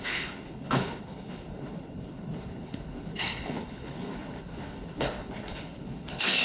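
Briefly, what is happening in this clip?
DEWALT rolling table saw stand being folded up and tipped onto its wheels: a string of about eight sharp metal clanks and clicks from its steel legs and frame.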